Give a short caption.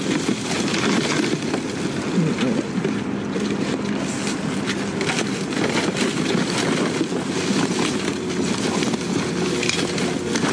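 Rustling and clattering of discarded store goods being dug through and handled in a dumpster, with many small knocks throughout.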